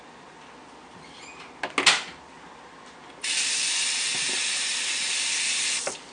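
A water tap turned on, running steadily for about two and a half seconds, then shut off abruptly, after a couple of sharp clicks about one and a half seconds in.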